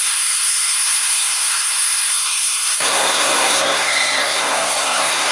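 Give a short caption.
Sliding compound miter saw crosscutting wooden boards.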